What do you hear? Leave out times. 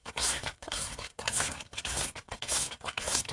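A plastic trigger spray bottle squirting water into a drinking cat's mouth.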